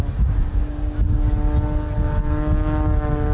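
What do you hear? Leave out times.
Aerobatic propeller plane's engine in a smoking tumbling dive.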